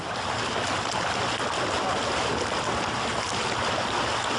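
Running, splashing water with small scattered drips and splashes, fading in at the start.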